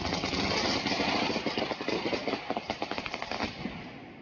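A traca, a Valencian string of small firecrackers, going off in a fast, continuous crackle of pops, thinning out and fading near the end.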